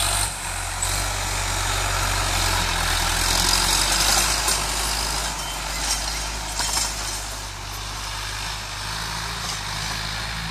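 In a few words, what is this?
tractor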